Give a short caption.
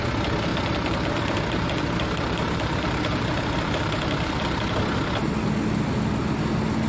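Diesel dump truck engine running.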